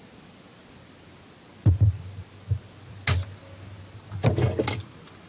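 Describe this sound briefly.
Toy M4A1 BB gun being handled, cocked and fired: scattered sharp plastic clicks and knocks.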